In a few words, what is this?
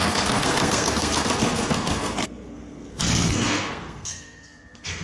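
rifle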